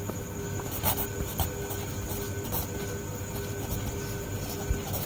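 Pen scratching on paper in a few short, faint strokes as letters and digits are written by hand.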